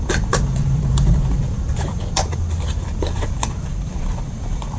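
Cardboard earbuds box and its inner tray being handled and pulled open: scattered light clicks and scrapes of paperboard, over a low background hum.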